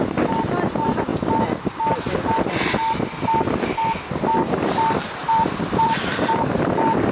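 Wind buffeting the microphone, with rustling handling noise, and a faint high beep repeating about twice a second.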